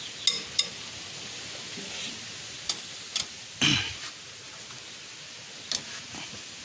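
A long socket bar working the cylinder-head nuts on a tractor, with a few sharp metallic clicks and clinks scattered through and one louder clunk about three and a half seconds in.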